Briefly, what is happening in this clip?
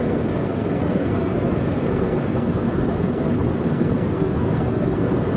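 Aircraft in flight: a steady, loud engine drone heard from inside the cabin, with a few faint steady whining tones over it.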